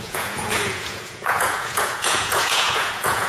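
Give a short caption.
Table tennis rally.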